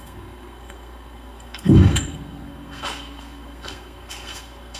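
A single heavy metal clunk with a short ring about two seconds in, followed by a few light clicks, as the differential carrier with its ring gear is pulled out of the rear axle housing.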